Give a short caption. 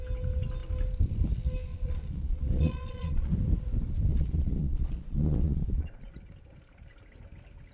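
Mountain bike rolling fast over a dirt trail: wind buffeting the microphone over the rumble and rattle of tyres and frame on the ground.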